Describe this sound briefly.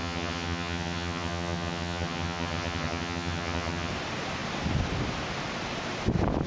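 Heavy rain falling in a steady, even hiss during a rainstorm.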